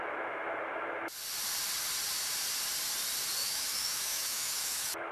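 GE9X turbofan jet engine running on an outdoor test stand: a steady rush of noise with a low hum. About half a second in it switches to a sharper, hissing rush with a faint whine rising through it, then drops back to the duller rush near the end.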